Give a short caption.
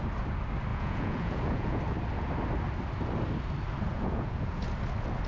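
Steady rush of wind and tyre noise on a GoPro's microphone while cycling, heaviest in the low end, with a few light clicks.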